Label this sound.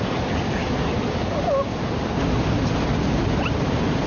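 stream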